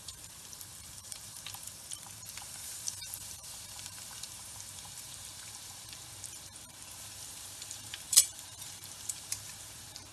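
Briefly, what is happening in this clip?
Flour-coated chicken strips deep-frying in a pot of hot oil: a steady sizzle with scattered crackles.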